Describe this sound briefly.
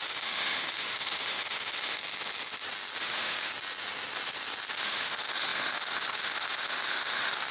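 MIG welding on steel.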